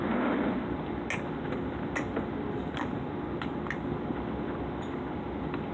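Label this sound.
screen taps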